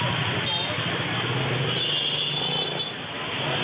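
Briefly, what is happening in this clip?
Busy street ambience: motorbike engines running and passing, with voices talking in the background.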